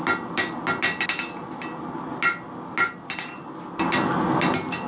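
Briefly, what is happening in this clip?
Blacksmith's hand hammer striking red-hot knife steel on an anvil.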